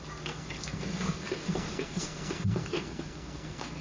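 A person chewing a mouthful of food with the mouth closed: soft, scattered wet clicks over a steady low hum, with one short low knock about two and a half seconds in.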